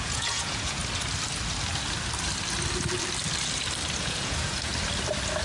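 Coconut water poured from a plastic measuring jug into a plastic water bottle, running in as a steady trickle.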